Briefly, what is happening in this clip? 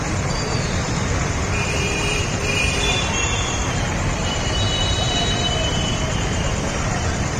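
Steady outdoor background noise with no clear single source. A few faint short high tones stand out here and there.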